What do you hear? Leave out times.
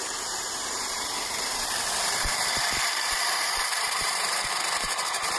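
Ryobi RY18PCA cordless patio cleaner running, its electric motor spinning a nylon brush that scrubs moss and weeds from the joints between paving stones.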